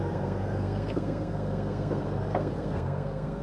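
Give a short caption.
Small electric motors of toy construction machines humming steadily.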